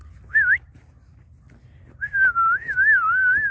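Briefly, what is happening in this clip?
A person whistling to call cattle in. There is a short rising whistle.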